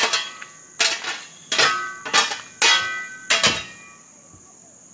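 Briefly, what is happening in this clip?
Loose rock clattering and scraping as it is raked and dumped out of a pickup truck's bed, in irregular bursts of rattling with short pauses between, a few strikes leaving a brief ring.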